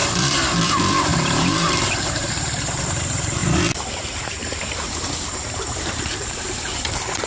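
Enduro motorcycle engine revving up and down, then settling to a lower, steadier run before it stops abruptly about three and a half seconds in. Only a faint steady hiss follows.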